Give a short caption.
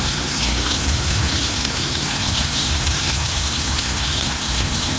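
Chicken breasts frying in oil in a pan.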